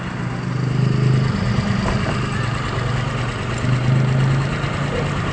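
TVS Dazz 110 scooter's single-cylinder four-stroke engine idling steadily with its intake and exhaust valves freshly adjusted. There is no loud ticking or knocking from inside the engine.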